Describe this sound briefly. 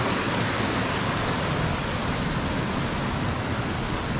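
Mountain creek rushing fast over bedrock slabs in a small cascade: a loud, steady rush of water.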